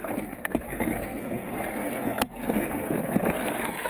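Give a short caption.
River water splashing and rushing around a whitewater playboat as the kayaker works it with paddle strokes.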